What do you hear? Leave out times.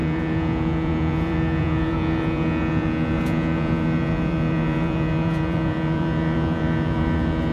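Airliner cabin noise during the climb: the jet engines running steadily, heard from inside the cabin as a loud, even hum with several strong steady low tones.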